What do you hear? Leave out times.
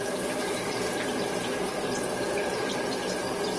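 Battered bell peppers (capsicum bajji) deep-frying in a kadai of hot oil, a steady sizzle that does not let up, with a steady hum underneath.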